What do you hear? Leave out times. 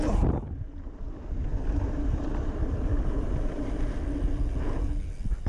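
Mountain bike riding down a rough, rocky dirt trail, picked up by a rider-mounted camera: a steady noisy rush of tyre and trail rattle with a constant hum that drops out briefly several times.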